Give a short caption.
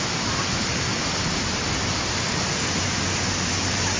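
Steady rushing of a waterfall.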